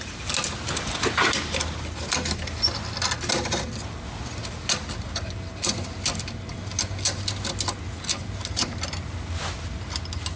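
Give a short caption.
Light metallic clicks and clinks at irregular intervals as a steel hose clamp and its bolt are handled and fitted by hand around a charge-air pipe, over a faint low hum.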